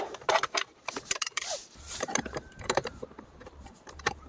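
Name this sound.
drill press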